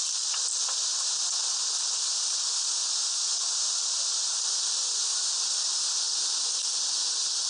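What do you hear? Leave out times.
Hawfinch husking sunflower seeds on a feeder tray: scattered sharp clicks and taps of its heavy beak cracking seeds and pecking at the shells, over a steady high hiss.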